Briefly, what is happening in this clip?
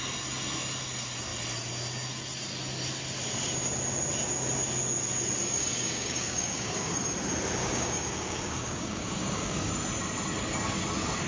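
Yellow track-maintenance train with a Plasser & Theurer Unimat tamping machine passing on the rails, its diesel engines giving a steady low hum under a high whine.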